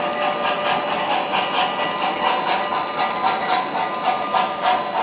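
MTH Premier Pennsylvania Railroad G-5s 4-6-0 O-scale model steam locomotive running on a model layout: its onboard sound system puffs steam chuffs and its wheels click along the track in a quick, even rhythm.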